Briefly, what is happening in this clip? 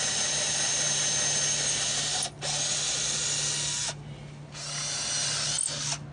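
Makita cordless drill boring into a wooden upright, whirring steadily in runs.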